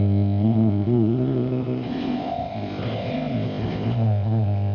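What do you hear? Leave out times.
Citroën 2CV's air-cooled flat-twin engine running hard at race pace, heard from inside the cabin. Its pitch holds high and steady.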